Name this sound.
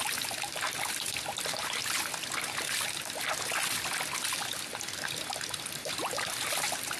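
stream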